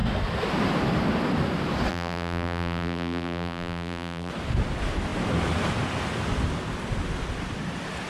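Surf washing on a sea shore, with gusts of wind buffeting the microphone.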